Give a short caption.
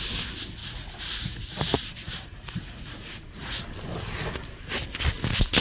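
Rubber-soled Salomon XA Pro 3D GTX trail shoes scuffing and tapping on a cork floor.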